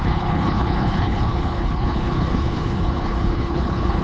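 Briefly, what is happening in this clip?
Motorcycle engine running steadily at an even cruising speed, its pitch and loudness holding level throughout.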